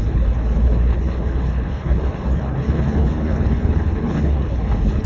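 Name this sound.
car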